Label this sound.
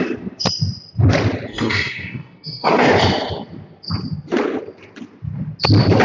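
squash ball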